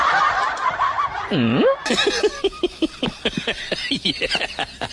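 Human laughter: a jumble of laughing at first, then a quick run of short, even chuckles through the last few seconds.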